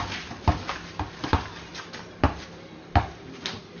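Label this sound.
basketball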